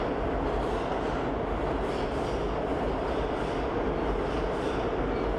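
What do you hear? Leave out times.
R160 subway train pulling out of an underground station: a steady, loud rumble with a regular light clatter from the wheels on the rails.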